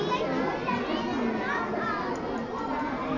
Bad Orb, Hauptstrasse, St. Martins-Umzug - Laternelaufen 2018
A kindergarden in Bad Orb walks with the children, the parents and the organisers through Bad Orb with lanterns, singing traditional songs about St. Martin, a common practice in Germany, in catholic towns like Orb they sing songs about the saint st. martin. Recorded with the H2 by Zoom.